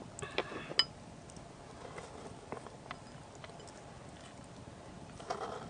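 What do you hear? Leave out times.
Hands preparing food: scattered sharp clicks and taps of a spoon and knife against a ceramic bowl and wooden cutting board, with light rustling as shredded red cabbage is dropped into the bowl.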